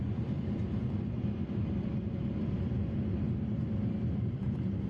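Steady low rumble of a moving vehicle: road and wind noise, even throughout with no change in pace.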